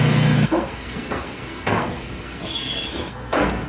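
Oven and tray handling in a bakery kitchen: a steady low hum stops abruptly early on, then come a few sharp knocks and clicks, the loudest near the end, like a metal oven door and baking tray, with a faint short beep in between.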